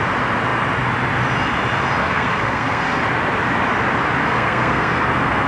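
Steady, even roar of distant city noise heard from high above, with no rise or fall.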